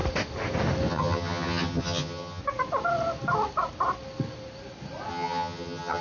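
Roosters clucking as they feed: a quick run of short clucks about three seconds in, then one longer drawn-out call. A few sharp taps come from beaks pecking at a clay food bowl.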